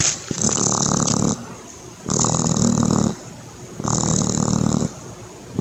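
Baby raccoon purring softly as it soothes itself to sleep, in even bouts of about a second with short pauses between, five in all.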